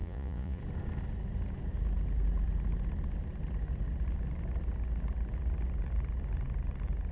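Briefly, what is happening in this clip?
Cabin noise of a single-engine light aircraft's piston engine and propeller through landing and roll-out.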